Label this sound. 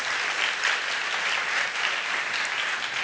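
applause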